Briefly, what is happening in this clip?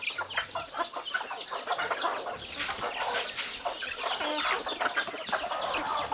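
A flock of chickens clucking continually while feeding on scattered grain.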